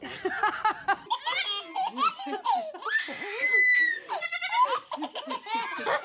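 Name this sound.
goat, laughter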